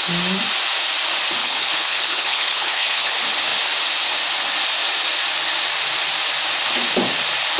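Chunks of meat shallow-frying in hot oil in a frying pan, a steady sizzle.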